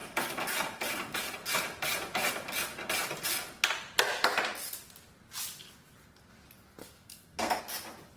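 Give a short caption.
Hand ratchet with a 10 mm socket clicking quickly in runs as it backs out headlight mounting bolts.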